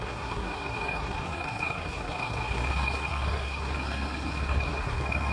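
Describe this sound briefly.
Street traffic: motor vehicle engines running.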